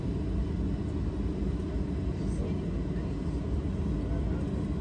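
Steady low rumble of a Boeing 737-800 jet airliner, even throughout with no rise or fall in pitch.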